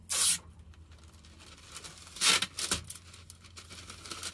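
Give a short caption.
Masking tape being pulled off the roll and pressed over masking paper: several long rasping rips of tape unwinding, with a few sharp clicks between them.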